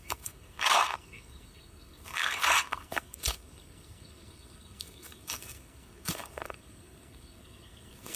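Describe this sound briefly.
Close handling noises: a string of sharp clicks and short scraping rustles.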